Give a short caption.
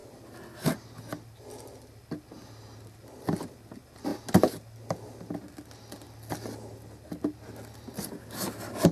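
A plastic-wrapped cardboard box being cut open with a knife and its flaps pulled open.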